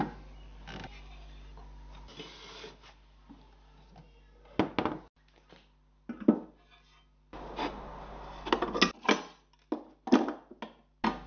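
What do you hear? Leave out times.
Metal tools and steel clinking and knocking as they are handled and set down on a wooden workbench: a scattered series of sharp taps and clatters.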